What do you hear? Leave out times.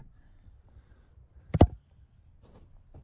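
Axe striking firewood on a wooden chopping block.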